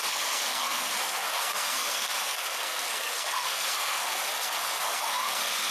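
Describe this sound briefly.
Shallow rocky stream rushing and splashing over stones.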